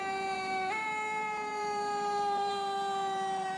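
Fire engine's warning siren sounding one long, loud, continuous tone. Its pitch sags slowly throughout, with a brief jump up about half a second in.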